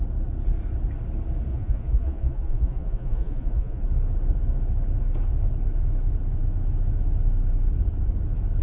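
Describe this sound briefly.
Low, steady rumble of a car with its engine running, heard from inside the cabin.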